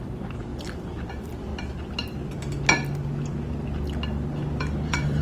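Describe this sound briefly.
A person chewing mouthfuls of noodles, with chopsticks clicking against the plate.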